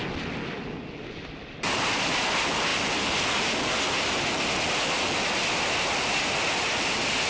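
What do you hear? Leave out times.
Loud jet noise from an AV-8B Harrier II's Pegasus turbofan, with a steady high turbine whine over the rush.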